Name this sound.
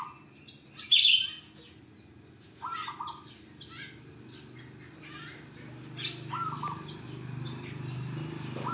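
zebra dove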